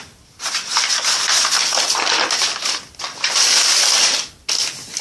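Irregular rustling and rubbing in three stretches, broken by short pauses about three and four and a half seconds in.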